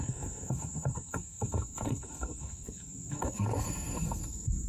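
Small irregular plastic clicks and knocks as a hand fumbles a wiring-harness pigtail connector onto the back of a 12-volt accessory outlet behind an ATV's plastic panel, the connector not yet snapped home. A steady high insect trill runs underneath.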